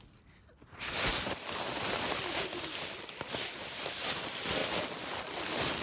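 Dry leaves rustling and crunching right against a buried phone's microphone as someone digs through a leaf pile, quieter at first and then loud and continuous from about a second in.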